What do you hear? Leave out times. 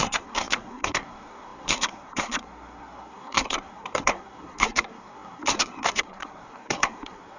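Vintage Bar-Let three-bank portable typewriter being typed on: irregular runs of sharp clacks as the typebars strike the paper on the platen, with short pauses between runs.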